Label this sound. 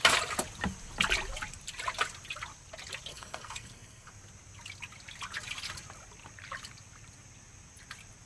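paddle splashing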